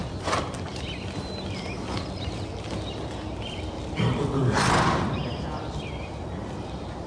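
A horse cantering on soft sand arena footing, with muffled hoofbeats. About four and a half seconds in there is a loud snort lasting about a second.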